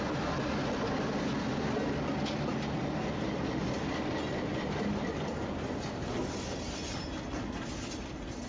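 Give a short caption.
WDM-3A diesel-electric locomotive.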